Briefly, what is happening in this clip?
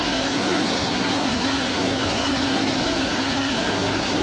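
Victorian Railways T class diesel-electric locomotives running at the head of a grain train, a loud, steady engine drone under a heavy hiss.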